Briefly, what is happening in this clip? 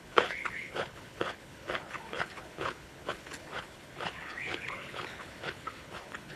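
Close-miked chewing and mouth sounds of a person eating rice and lauki kofta curry: a continuous run of short wet smacks and clicks.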